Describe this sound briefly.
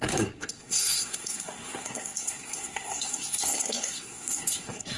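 Small parts being worked by hand on a wooden board: pliers and a metal nut against a 3D-printed plastic knob.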